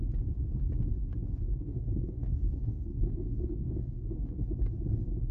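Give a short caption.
Steady low rumble of a vehicle driving: engine and road noise as heard from inside it, with faint scattered rattles.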